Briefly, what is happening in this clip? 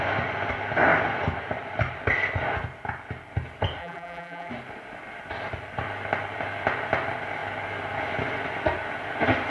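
1936 RCA C8-20 tube console radio being tuned across the band: static and crackle with brief snatches of station audio from its speaker.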